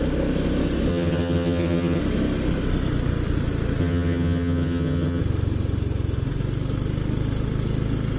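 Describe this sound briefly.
Honda ADV150 scooter's single-cylinder engine running at low speed, with low rumble on the microphone.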